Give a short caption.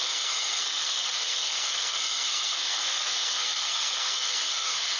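Large vertical band saw cutting lengthwise through a thick log as it is pushed through the blade: a steady, unbroken high hiss.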